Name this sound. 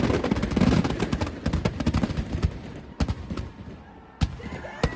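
firecrackers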